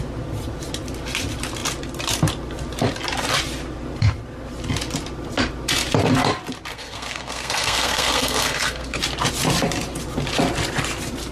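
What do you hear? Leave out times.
Rolling pin working dough on parchment paper: scattered knocks and clacks of the pin against the counter, with paper rustling.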